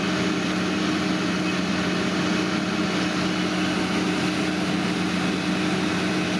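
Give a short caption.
Tractor diesel engine running at steady, constant revs while powering a slurry pump, a continuous drone whose pitch never rises or falls.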